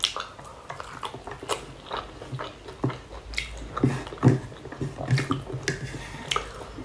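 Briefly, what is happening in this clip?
Close-up eating sounds of a person chewing rice and fish curry eaten by hand: irregular soft wet clicks, lip smacks and chewing, with a few louder smacks.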